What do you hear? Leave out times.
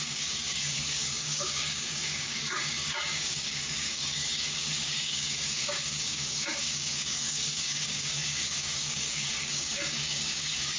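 Food frying in a pan.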